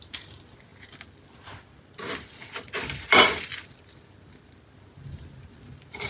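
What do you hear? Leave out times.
Raw chicken strips being pressed and turned in a plate of dry crumb coating.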